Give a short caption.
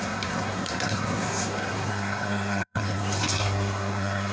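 A steady low electrical hum with a few faint ticks of split chickpeas (chana dal) dropping from a mug onto beef pieces in a steel pot.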